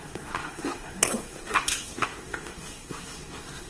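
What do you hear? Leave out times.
Metal spoon clinking and scraping against a ceramic soup bowl as clear soup is scooped up and eaten.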